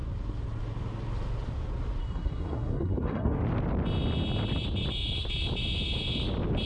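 Motorcycle running down a road, engine and wind noise rumbling steadily. A little past halfway a high steady tone comes in for about two seconds, with a few short breaks, then sounds again briefly near the end.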